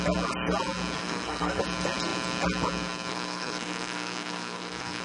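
Steady electrical mains hum with a buzzy edge, with a few faint short sounds over it, the largest near the end.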